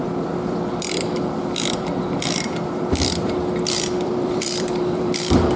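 Hand socket ratchet clicking in seven short strokes about 0.7 s apart as it runs a cam gear bolt down on a Cummins ISX engine.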